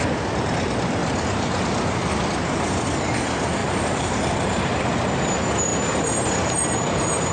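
Steady road traffic noise from a busy avenue, with vehicles passing.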